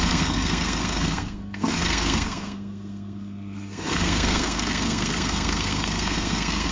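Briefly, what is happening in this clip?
Free-motion embroidery sewing machine stitching in bursts.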